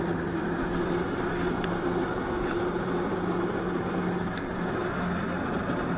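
Jet ski engine running steadily at a constant pitch, driving the water jet of a flyboard through its hose.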